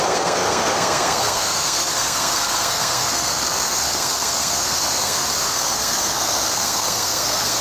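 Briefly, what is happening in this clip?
Steady outdoor ambience: an even hiss.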